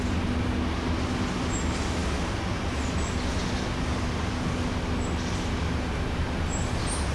see auf öffentlich begehbarem privatgrundstück zwischen friesen- und wasserstraße hinter der sportanlage, direkt an der kulturwerkstatt. eicheln fallen ins wasser, schritte, vogelstimmen, sogar eine hummel kurz am mikrophon, im hintergrund eine motorsäge und autos. und zwei nieser...